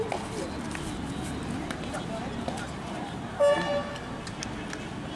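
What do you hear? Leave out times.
Voices of players and spectators around an outdoor kabaddi court.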